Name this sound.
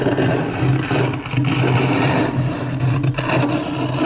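frost scraping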